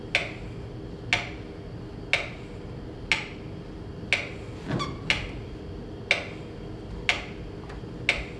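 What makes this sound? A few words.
ticking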